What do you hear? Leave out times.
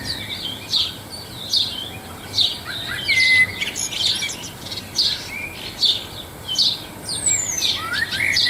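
Young European goldfinches calling at a seed feeder.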